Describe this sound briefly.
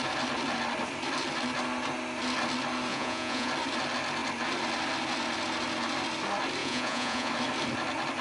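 3D printer running a print: its stepper motors whirr in shifting tones as the axes move, over a steady whir of cooling fans.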